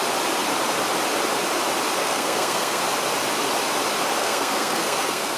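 Small mountain waterfall and its stream running over rock: a steady, unbroken rush of water.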